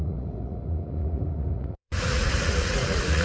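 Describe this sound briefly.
Train running with a low, steady rumble.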